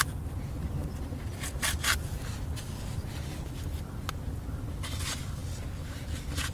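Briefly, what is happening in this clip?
Small knife cutting into a raw apple.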